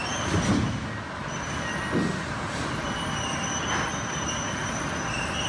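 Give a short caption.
Log bucking line running: a steady machinery drone with chain conveyors clanking and squealing. Repeated knocks sound as debarked pine logs are moved along the conveyors.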